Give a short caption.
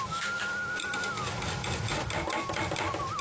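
Palette knife tapping and dabbing thick acrylic paint onto a wooden panel.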